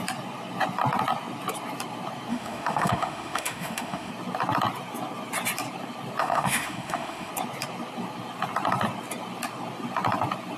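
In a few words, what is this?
keyboard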